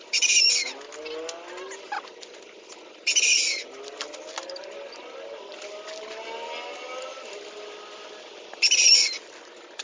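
A shovel scraping through dirt and yard debris three times in short strokes: near the start, about three and a half seconds in, and near the end. Between the strokes, birds keep calling in many overlapping gliding notes.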